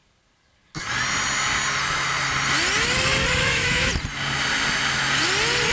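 Blade Vortex 250 Pro racing quadcopter's motors and propellers spinning up while it sits on the ground. The motors start with a steady whir about a second in, then rise in pitch twice as the throttle is raised, dropping briefly in between.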